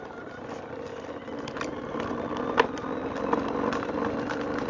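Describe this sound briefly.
Children's electric ride-on toy motorcycle running along asphalt: a steady motor hum that shifts in pitch as it speeds up and slows.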